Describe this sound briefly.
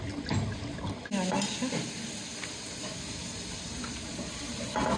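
Glass bottles and wine glasses handled on a granite countertop: a few knocks and clinks.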